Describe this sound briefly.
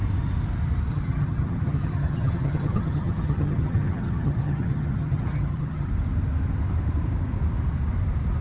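City street traffic: a steady rumble of passing vehicles, with no single event standing out.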